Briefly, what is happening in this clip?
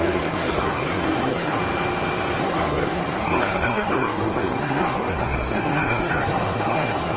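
Boeing 777 jet engines at high power for takeoff: a loud, steady roar with a few thin whining tones over it.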